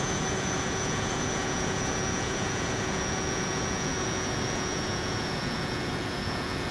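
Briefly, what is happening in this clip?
Brushless electric motor and propeller of an FPV Raptor model plane running steadily in flight, recorded on board, a steady hum and high whine over rushing air.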